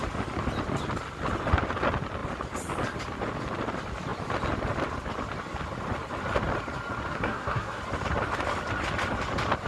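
Passenger train running at speed, heard from its open door: a steady rush of wheels and wind, broken by irregular clicks and knocks from the wheels on the rails.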